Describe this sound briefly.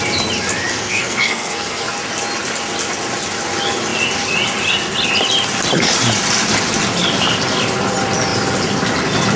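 Small birds chirping and calling again and again, in short high notes, over faint steady background noise.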